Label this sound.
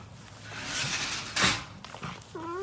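dog toy ball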